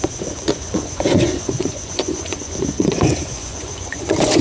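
Scattered knocks, clicks and a few soft thuds as a mangrove jack is handled and put into a plastic cooler box in a wooden boat, with a cluster of sharper clicks near the end as it goes into the box. A steady high insect drone runs underneath.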